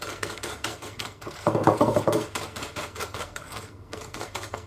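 Wire whisk beating egg yolks and sugar by hand in a glass bowl: a rapid, rhythmic clicking as the wires strike the glass, louder for a moment about two seconds in.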